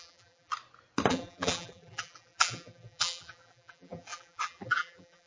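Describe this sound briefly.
Flathead screwdriver prying at the glued seam of a plastic stud finder housing: a run of irregular sharp clicks, snaps and scrapes of plastic.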